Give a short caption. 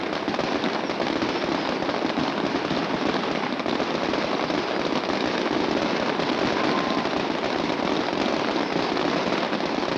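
Fireworks going off: a dense, continuous crackling and popping.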